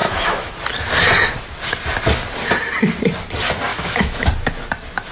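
A cat's claws scrabbling and scratching at a fabric sofa as it clings to the edge, with irregular scrapes and small knocks and a couple of brief low sounds about three seconds in.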